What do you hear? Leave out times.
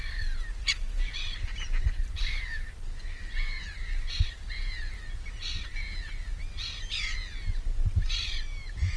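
Many birds calling at once, with overlapping harsh calls and chirps.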